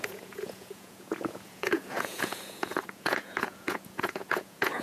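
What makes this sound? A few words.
clicks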